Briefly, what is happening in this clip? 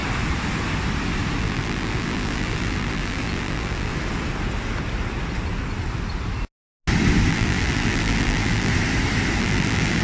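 Steady roar of water discharging through the Génissiat dam's spillway gates on the Rhône.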